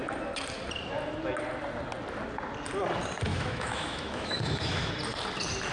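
Table tennis balls clicking irregularly off paddles and tables in a large sports hall, with short high squeaks of shoes on the hall floor.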